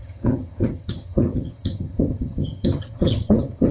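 Dry-erase marker writing on a whiteboard: a quick, irregular run of short scratchy strokes, a few of them with high squeaks, as a word is written out.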